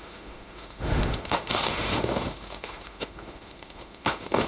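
Packing tape being cut and torn off a cardboard shipping box, with scratchy crinkling and tearing, a sharp click about one and a half seconds in and another near the end.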